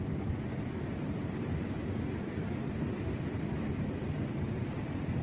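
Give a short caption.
A swollen, muddy flood river rushing past close by: a steady, deep rumbling roar of torrential water.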